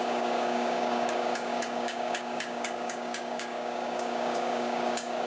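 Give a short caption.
Light, rapid ball-peen hammer blows on a small piece of hot quarter-inch steel rod on an anvil, squaring up a forged corner.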